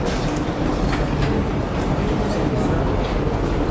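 Noisy classroom background: a steady low rumble of room noise with an indistinct murmur of voices and scattered small clicks and knocks.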